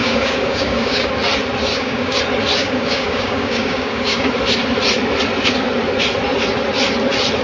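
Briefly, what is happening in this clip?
Honeybees buzzing steadily around an opened hive while a bee brush sweeps them off a comb frame.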